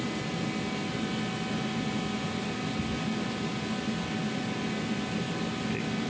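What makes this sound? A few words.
machine hum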